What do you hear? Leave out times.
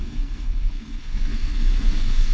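A Jeep driving off-road, heard from a microphone on its outside mirror: a heavy, uneven low rumble of engine, drivetrain and wind on the microphone.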